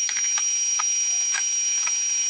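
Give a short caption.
Electric welding arc on steel exhaust tube bends: a steady high hiss with a faint thin whine, broken by frequent irregular sharp crackles.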